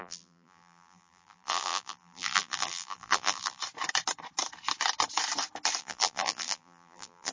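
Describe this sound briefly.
Glass and steel marbles rolling and dropping through the channels and tunnels of solid beech Cuboro marble-run blocks: a steady rolling rumble full of small clicks.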